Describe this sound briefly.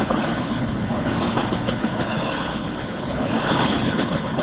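Double-stack intermodal freight train rolling past.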